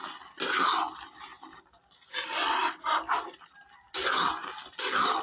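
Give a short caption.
Flat metal spatula stirring and scraping thick, wet loitta (Bombay duck) fish curry in a metal kadai.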